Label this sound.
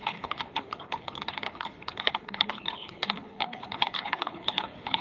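spoon stirring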